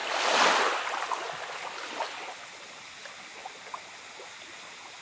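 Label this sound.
waves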